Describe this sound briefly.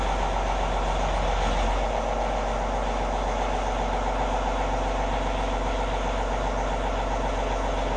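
John Deere compact tractor's engine running steadily while the front loader is worked up and down, its note shifting a few times as the loader hydraulics take load.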